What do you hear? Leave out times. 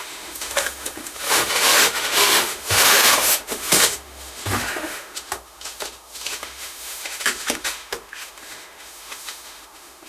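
Handling and unpacking of stainless-steel grill skewers: irregular rustling and rubbing of packaging with light knocks.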